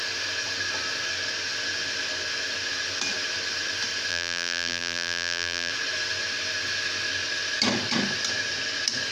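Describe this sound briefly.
Steady hiss of cauliflower frying in a metal karahi on a gas stove.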